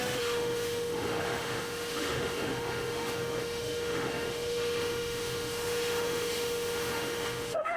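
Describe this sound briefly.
Pet blow dryer running steadily: air rushing out of its hose with a constant motor whine as a wet dog is dried.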